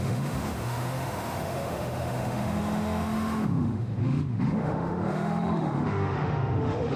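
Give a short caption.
High-horsepower off-road race vehicle engines running loudly.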